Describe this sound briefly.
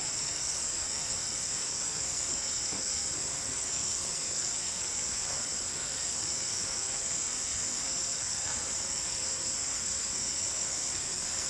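A chorus of night-singing insects trilling steadily and unbroken, high-pitched.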